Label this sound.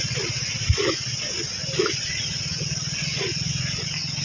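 milking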